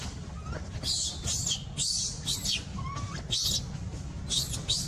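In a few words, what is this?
animal calls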